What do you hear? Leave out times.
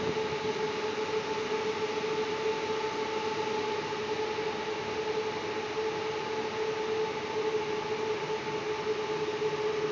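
Steady running noise of industrial machinery: a broad even hiss with a constant mid-pitched hum and a fainter one an octave above, unchanging throughout.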